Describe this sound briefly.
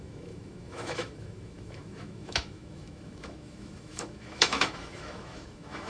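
Scattered light clicks and rustles of handling, several in all.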